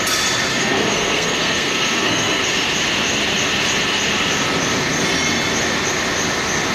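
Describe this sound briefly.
CNC-controlled 350-ton horizontal hydraulic wheelset press running, pressing a railway wheel onto its axle.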